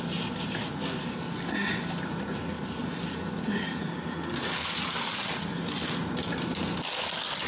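Paper churro bag rustling and crinkling as it is picked up and opened, in two louder spells of about a second each in the second half.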